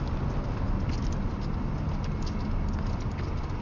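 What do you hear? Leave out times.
Street traffic: a steady rumble of cars passing on a busy road.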